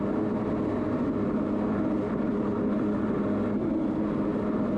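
Two-stroke stand-up jet ski engine running steadily at speed under way, with water rushing and spraying off the hull.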